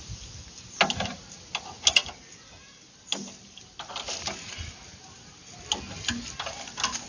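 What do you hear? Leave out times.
Irregular metallic clicks and knocks of a wrench and hand on the exposed timing gears and gear case of a công nông's diesel engine while it is being reassembled.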